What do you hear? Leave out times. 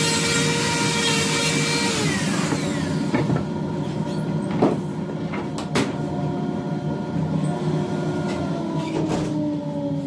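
Dremel rotary tool running at high speed with a carving burr grinding into wood: a steady high whine over a rough, gritty rasp.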